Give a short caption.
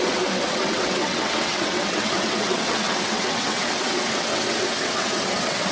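O-gauge model freight cars rolling past on three-rail track: a steady rolling rattle of metal wheels on the rails.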